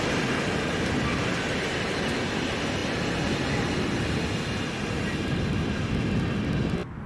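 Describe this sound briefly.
Electric train passing close by.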